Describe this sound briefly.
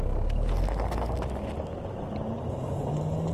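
A car driving off along a gravel road: its engine running under a rough rumble of tyres on gravel.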